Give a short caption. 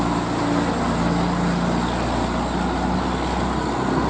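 Diesel engines of heavy trucks, among them an Isuzu Giga container truck, running steadily under load as they pull up a steep climb close by.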